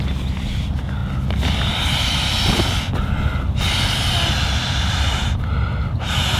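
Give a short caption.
Inflatable sleeping pad being blown up by mouth.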